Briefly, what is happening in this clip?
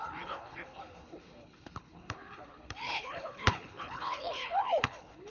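Basketballs bouncing on an outdoor court.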